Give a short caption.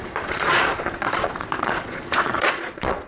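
Hockey skate blades scraping and crunching over a thin, fragile glaze of ice on concrete, with sharp taps and clicks of a hockey stick on the puck and ice.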